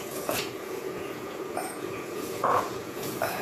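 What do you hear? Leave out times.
Hands kneading and pressing soft scone dough on a plastic-covered table: faint squishing and light taps over a low steady hum.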